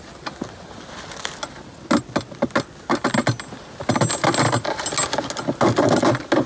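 Small metal parts and wire jangling and clicking against a plastic marten trap box as it is handled, in two bunches of rattles, the louder one about five and a half seconds in.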